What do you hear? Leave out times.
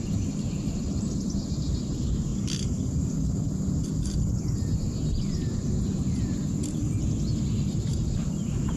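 Steady high insect drone with short falling bird chirps now and then over a low rumble, and a few sharp clicks.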